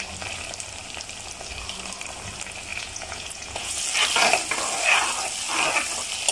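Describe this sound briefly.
Chopped onion, carrot and potato sizzling in hot oil and ghee in a metal pressure cooker.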